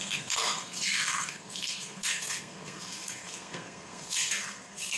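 Kitchen handling noises as toppings are sprinkled by hand over a steel plate of chaat: a sharp click about half a second in, then several short rustling hisses.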